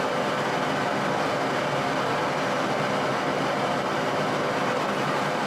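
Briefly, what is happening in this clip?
Bathroom ceiling exhaust fan running with a steady whir and a faint steady hum.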